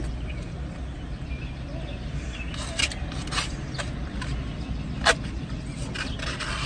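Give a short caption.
Eating sounds: a plastic utensil clicking and scraping in a foam cup, with chewing and a few sharp clicks now and then, over a steady low hum.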